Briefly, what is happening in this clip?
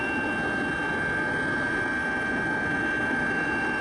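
Steady engine noise: an even drone with several constant high whining tones that never change in pitch or level.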